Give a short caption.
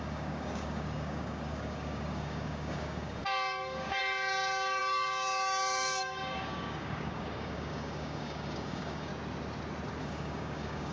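Pakistan Railways PHA-20 diesel locomotive running with a steady low engine drone.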